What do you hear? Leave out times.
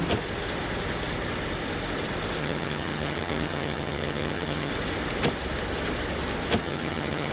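Road noise of traffic on a snowy highway.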